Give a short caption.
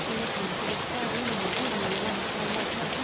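Steady rain hiss, even and unbroken, with a faint voice speaking quietly underneath it.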